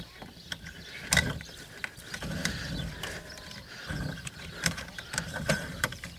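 A bundle of stranded building wire being worked through electrical conduit: irregular scraping and rubbing with scattered clicks and several dull knocks.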